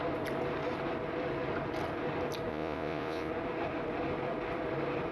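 Steady mechanical hum with a faint steady tone in it, such as room machinery gives. Over it come a few faint short clicks of someone eating a hamburger, about half a second in and three more between two and three and a half seconds in.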